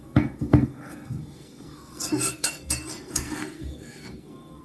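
Metal spoon clinking against a stainless steel pot while scooping melted butter and oil to spoon over dough, a quick run of clinks about two seconds in. A few dull knocks come just before, as the stacked dough rounds are pressed down on the plate.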